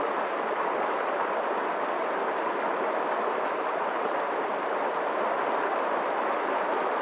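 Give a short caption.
Swiftly flowing water rushing steadily, with no breaks or changes.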